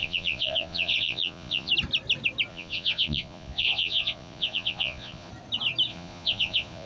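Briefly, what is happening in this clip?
Young Qandhari white aseel chicks peeping without letup: rapid runs of short, high cheeps broken by brief pauses.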